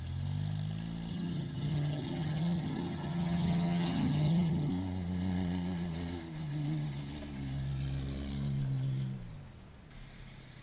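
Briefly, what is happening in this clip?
Car engine revving hard on a gravel trail, its pitch climbing and dropping over and over, with a hiss of tyres and flung gravel. It is loud for the first stretch, fades as the car moves off.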